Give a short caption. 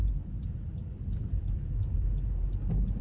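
A car driving, giving a steady low road and engine rumble.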